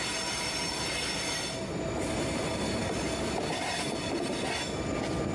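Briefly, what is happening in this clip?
A freight train headed by Pacific National 81 class EMD two-stroke diesel locomotives passes close by on a curve, with steady high-pitched wheel squeal and a run of sharp wheel clacks.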